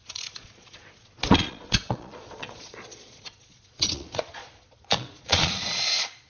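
Metal clicks, knocks and scrapes of a hand tool working on the bare crankcase of a Sea-Doo 951 DI two-stroke engine, as a part is worked off the case. A louder knock comes about one and a half seconds in, and a short rasping burst near the end.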